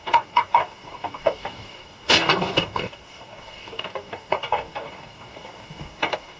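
A wooden spoon knocking against a small frying pan several times in quick succession, each knock ringing briefly. About two seconds in, the pan is set down on a portable gas stove's grate with a loud clatter, followed by softer scrapes and taps of a wooden spoon scooping tapioca flour from a plastic tub.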